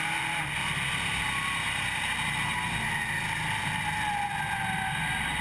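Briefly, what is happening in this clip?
Dirt late model race car's V8 engine heard from inside the cockpit, running hard at speed. Its pitch repeatedly rises and falls as the throttle is worked around the track.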